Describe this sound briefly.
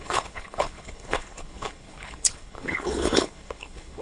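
Close-up eating sounds: chewing and crunching of instant black bean noodles with sliced green chili peppers, with many small mouth clicks and a few louder slurps of the noodles.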